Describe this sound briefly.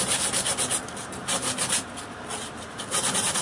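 Fibreglass being sanded: a steady hissing rub in long runs, broken by a few short pauses.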